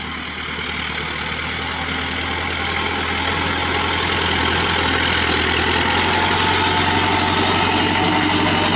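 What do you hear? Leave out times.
Massey Ferguson 375 diesel tractor engine working under load as it pushes soil with its front blade. It grows louder as the tractor comes close.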